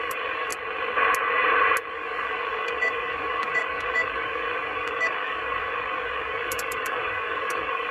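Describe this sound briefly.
Superstar SS-7900 CB transceiver in upper-sideband mode giving out a steady rush of band noise from its speaker as the frequency dial is turned, with no station coming through.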